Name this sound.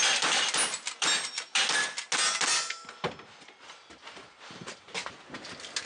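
gunfire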